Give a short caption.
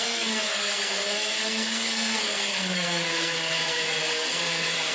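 Bench-clamped rotary tool switching on and running steadily with a polishing wheel, buffing the engraved metal case of a lighter. The motor whine wavers up and down in pitch over a steady hiss.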